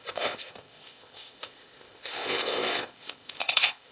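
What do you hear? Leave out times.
Scissors cutting open a cardboard box: scattered sharp clicks and short scrapes.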